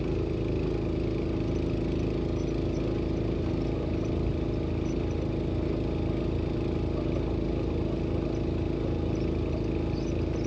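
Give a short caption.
Barreto 912 walk-behind trencher's engine running steadily under load, with a low pulsing, as its digging chain cuts a trench through stony dirt.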